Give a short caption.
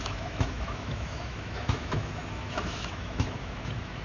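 CX-DTJ automatic bottle labeling machine running, a steady motor and conveyor hum.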